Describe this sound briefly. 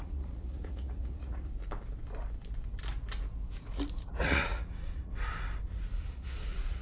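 A man gulping a drink from a plastic bottle.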